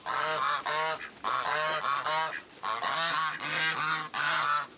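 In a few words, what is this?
goose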